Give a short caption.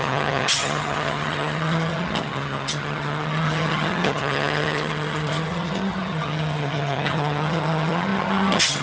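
Mitsubishi Lancer WRC05 rally car's turbocharged four-cylinder engine heard from the cabin, its pitch repeatedly rising and falling as the driver accelerates and shifts through a sequence of bends. A few sharp cracks cut through it.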